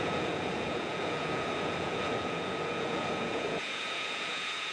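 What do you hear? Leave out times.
Jet aircraft engine noise: a steady rushing hiss with high whining tones that slowly fall in pitch, and a steady high tone.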